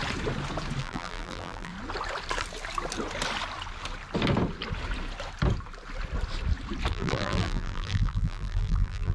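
Canoe paddles dipping and pulling through river water, with a steady wash of water and a few sudden louder strokes about halfway through and near the end.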